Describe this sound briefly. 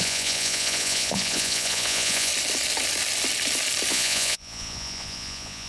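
Chopped vegetables frying in hot oil in a kadhai: a loud, even sizzle with small clicks of stirring.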